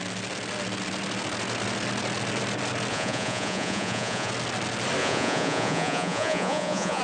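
Two supercharged nitromethane Top Fuel dragsters running on the starting line and then launching down the strip. Their steady engine drone grows louder about five seconds in.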